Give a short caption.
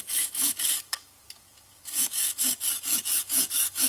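Hand saw cutting off the wooden wedge and handle end that stick out of the top of an axe eye, in quick back-and-forth strokes.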